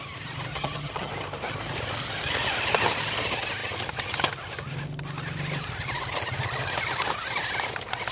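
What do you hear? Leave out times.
Toy 4x4 RC rock crawler's electric motors and plastic gearboxes whining, the pitch rising and falling with the throttle and dropping out briefly a couple of times, with frequent clicks and clatters of its wheels and body against broken concrete and brick.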